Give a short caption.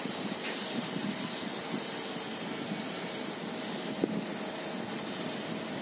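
Heavy plant on a sheet-piling site: the road-rail excavator with its piling rig runs with a steady rumble, with a few short knocks in it.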